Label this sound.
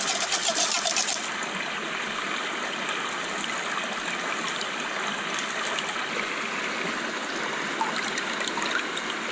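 digging and water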